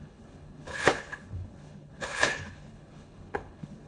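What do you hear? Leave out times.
Kitchen knife slicing a red apple into thin rounds on a plastic cutting board.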